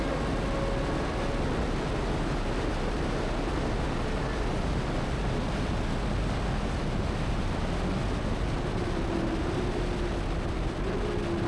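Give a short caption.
High-performance sports car at speed on a race track: a loud, steady rush of wind and tyre noise.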